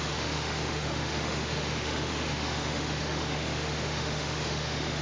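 Radio-controlled stock-class race trucks running laps on an indoor dirt track, a steady mix of motor whine and tyre noise over a continuous low hum.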